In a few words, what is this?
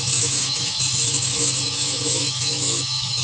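bench grinder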